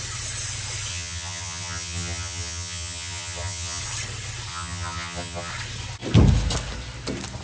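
Pressure washer spraying water: a steady hiss of the jet over the machine's low steady hum. The spray fades about five seconds in, and a loud low thump follows about a second later, with a few sharp clicks.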